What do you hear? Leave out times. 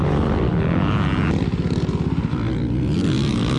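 Four-stroke dirt bike engine running.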